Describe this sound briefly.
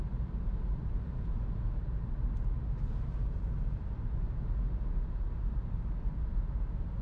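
Cabin noise inside a VW Golf Sportsvan 1.5 TSI cruising at steady speed: a constant low rumble of road, tyres and engine.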